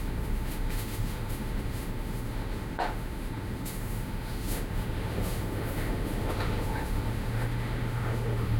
At the post office, Sony PCM D50 + Soundman OKM II
北投區, 台北市 (Taipei City), 中華民國